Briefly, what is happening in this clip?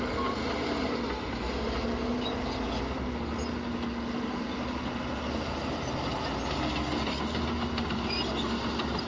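Heavy earthmoving machine's diesel engine running under load, its revs rising and falling.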